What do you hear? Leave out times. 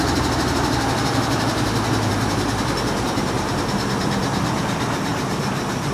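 Diesel train running steadily, its engine note heard over the continuous rumble and hiss of the train on the track.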